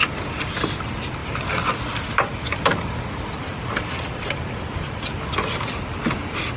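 Scattered light plastic clicks and knocks from hands working at a car's radiator cooling fan assembly and its clips, the sharpest about two seconds in, over a steady low rumble.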